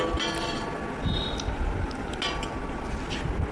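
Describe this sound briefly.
A small metal plate clinking against the brass plate under it as it is handled: a few sharp, ringing clinks.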